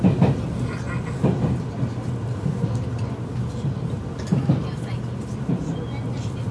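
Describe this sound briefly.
Running noise heard inside an Odakyu EXE 30000-series electric train under way: a steady low hum with a few sharper knocks from the wheels and track.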